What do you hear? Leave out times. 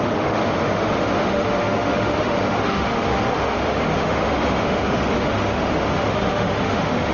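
DE10 diesel-hydraulic locomotive's V12 diesel engine running loud and steady under power as it pulls away and draws past.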